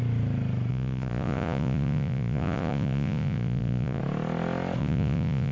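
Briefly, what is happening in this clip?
Automatic scooter's engine sounding through an F2Racing Trioval M stainless slip-on muffler in a sound check. It idles.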